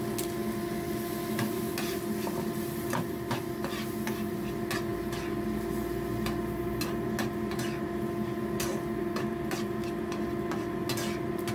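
Metal spatula clinking and scraping against a frying pan at irregular intervals while stirring a thick chili sauce, over the steady hum of a kitchen range-hood extractor fan.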